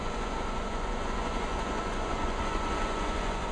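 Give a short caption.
Bell 47G-4A helicopter running, heard from the cockpit: its Lycoming VO-540 piston engine and main rotor make a loud, steady drone. The pitch creeps slowly upward as engine and rotor RPM are brought up into the green operating range.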